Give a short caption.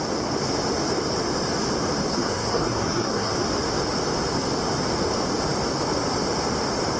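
A rocky river rushing steadily over boulders and small rapids, with a constant high hiss over the water noise.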